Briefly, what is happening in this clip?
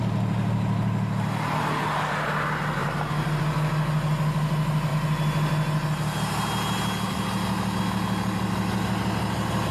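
Freightliner M2 truck's red Cummins diesel engine idling steadily.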